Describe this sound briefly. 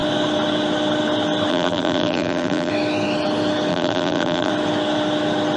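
Steady whirring of a fan with a constant low hum.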